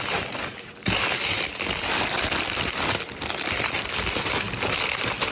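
Paper sandwich wrapper crinkling and rustling as it is pulled open and unfolded by hand, louder from about a second in.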